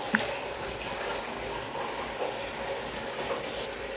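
Two short, high-pitched taps from a phone's on-screen keyboard in the first half-second, then a faint, steady background hiss.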